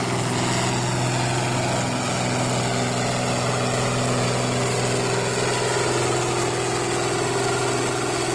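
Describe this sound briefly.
John Deere 4430's turbocharged six-cylinder diesel engine at full throttle under heavy load, pulling a weight-transfer sled. The engine note holds steady throughout.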